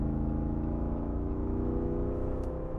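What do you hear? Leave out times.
Jeep Wrangler 392's 6.4-litre HEMI V8 pulling under moderate acceleration with its exhaust valves open, the engine note rising steadily in pitch, heard from inside the cabin.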